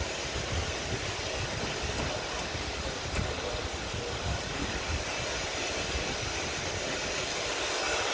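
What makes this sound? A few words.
race car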